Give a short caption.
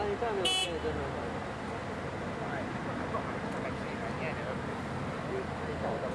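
Scania L113CRL buses' diesel engines idling steadily, with voices talking in the background.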